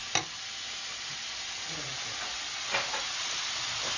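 Small dried anchovies sizzling as they are stir-fried in a nonstick pan, a wooden spatula stirring and scraping through them. Two sharp taps, about a third of a second in and near three seconds.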